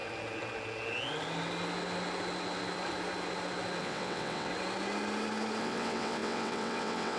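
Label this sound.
blender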